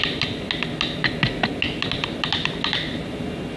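A stirring utensil tapping against the inside of a small cup of liquid soap as it is stirred: a quick, irregular run of light clinks that stops about two and a half seconds in.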